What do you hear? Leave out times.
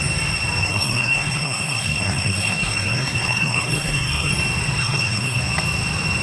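Steady outdoor background: a constant high-pitched whine over a low rumble, unchanging throughout.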